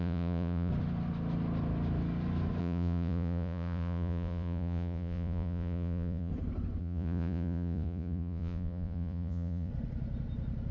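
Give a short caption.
Can-Am Maverick Sport's 100 hp Rotax V-twin engine running under way, its pitch rising and falling as the throttle is worked.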